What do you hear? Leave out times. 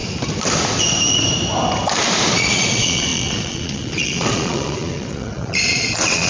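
Badminton rackets striking the shuttlecock in a rally, a dozen or so sharp cracks at uneven intervals, echoing in a large hall, with short high squeaks of shoes on the court mat between the hits.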